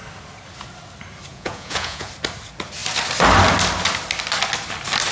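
Paper sheets rustling and a few light knocks on wooden exam desks and benches as a student gets up and the sheets are handled. The loudest rustle comes a little past halfway.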